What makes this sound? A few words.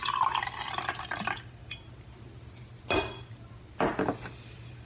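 pouring liquid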